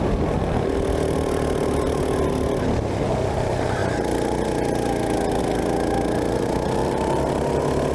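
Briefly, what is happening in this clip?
Racing go-kart engine running hard, heard onboard.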